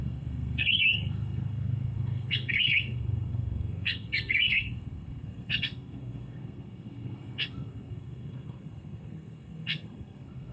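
Sooty-headed bulbul (kutilang) calling: three loud warbled phrases about two seconds apart, then single short sharp chirps every second or two.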